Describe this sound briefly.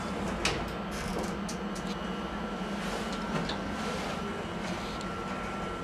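Star Lift machine-room-less traction lift car travelling up.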